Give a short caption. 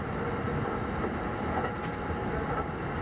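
Kintetsu 1201 series electric train running at a steady speed between stations: a steady whine over the rumble of wheels on track, with a few faint clicks.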